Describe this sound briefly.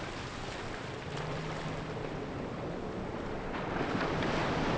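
Small ocean waves breaking and washing in between two rocks over wet sand, swelling and ebbing with each surge, about four stronger surges in turn.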